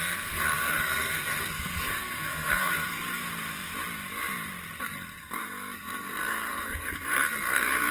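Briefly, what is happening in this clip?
Honda CRF250R four-stroke single-cylinder engine heard from on board while riding a motocross track, revving up and dropping again and again as the rider accelerates, shifts and rolls off for corners. A few sharp knocks sound through it.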